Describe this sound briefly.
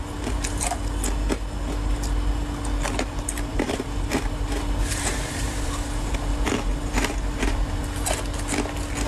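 Ice cubes dusted with matcha powder being bitten and chewed, a dense, uneven run of sharp crunches and cracks, over a steady low hum.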